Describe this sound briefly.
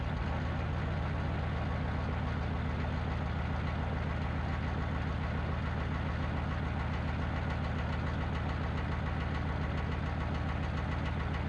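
Chevrolet 6.5-litre V8 diesel idling steadily in −8 °F cold soon after a cold start, heard close to the tailpipe: a loud, even exhaust pulse with diesel clatter, no revving.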